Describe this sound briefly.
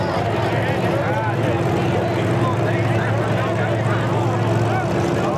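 Demolition derby car engines running steadily, with crowd voices and shouts over them.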